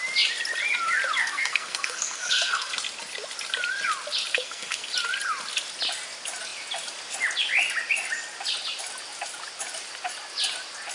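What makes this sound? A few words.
broom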